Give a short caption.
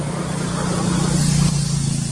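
Jet engine noise from a departing Boeing 777 at take-off thrust as it climbs away.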